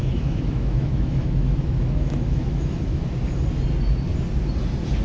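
Steady low background rumble with a faint hum underneath, even in level throughout.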